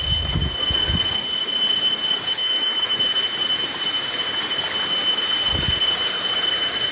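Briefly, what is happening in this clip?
Water running and splashing into a plastic basin as a woman bathes.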